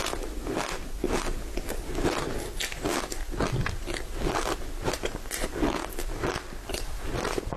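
Crushed ice coated in matcha powder being chewed, a steady run of crisp crunches about two a second, picked up close to the mouth.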